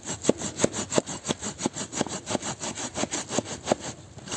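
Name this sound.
hand saw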